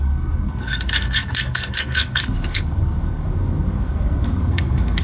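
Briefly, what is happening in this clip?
Small plastic and metal parts handled and fitted into a hollow plastic game-controller shell.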